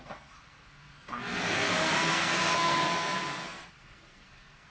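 Vacuum cleaner running for about two and a half seconds, sucking metal drilling chips off a machine vise: a steady rush of air with a whine running through it, starting about a second in and then cutting off.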